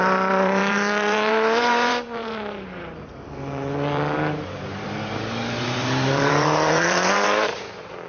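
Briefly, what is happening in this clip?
Car engine accelerating hard: its note climbs steadily in pitch, drops sharply at an upshift, climbs again.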